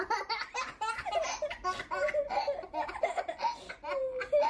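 A young girl and a toddler laughing together in repeated bursts of giggles.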